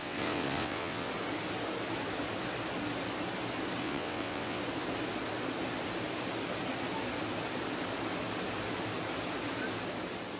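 Waterfall water rushing and splashing over rocks close by, a steady, dense rush of noise that eases slightly for a moment near the end.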